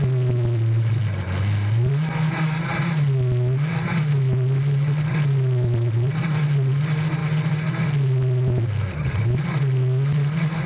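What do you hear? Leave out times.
Quad bike (ATV) engine heard close up from on board, revving hard and repeatedly rising and falling in pitch as the throttle is worked through the turns of a dirt trail.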